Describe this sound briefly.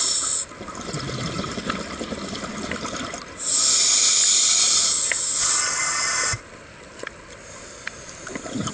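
Scuba regulator breathing underwater.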